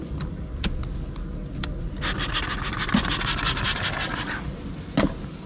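Scraping and rubbing on a wooden beehive box for about two seconds, with a few light clicks before it and a sharp knock near the end.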